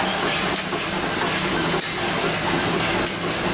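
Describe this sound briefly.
BAOPACK CB-VG42A vertical form-fill-seal pouch packing machine running.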